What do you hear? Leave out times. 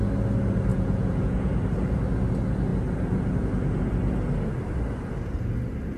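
Car running, heard from inside the cabin.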